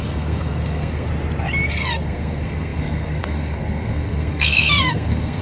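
Silver gull calling twice, about three seconds apart: two short cries, each falling in pitch, over a steady low rumble. A single sharp click falls between the two calls.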